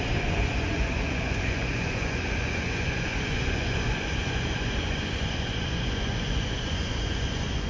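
Kawasaki–CSR Sifang CT251 metro train pulling into the platform, heard through the platform screen doors: a steady rumble with a high whine that fades out as the train slows nearly to a stop, about seven seconds in.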